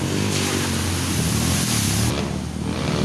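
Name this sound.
motorcycle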